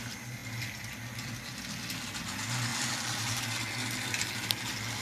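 Motorised TrackMaster toy trains running along plastic track: a steady small-motor hum with the noise of wheels on the track, and a few light clicks near the end.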